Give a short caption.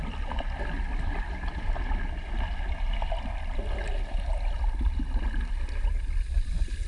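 Underwater ambience.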